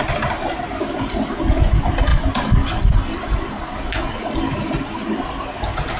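Typing on a computer keyboard: irregular keystrokes, some with a dull thump, as an email address and then a password are entered.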